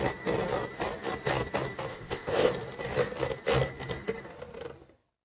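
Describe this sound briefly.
Electric hand mixer running, its twin beaters whipping softened butter with cooled custard base in a plastic jug: a steady whine with many quick ticks.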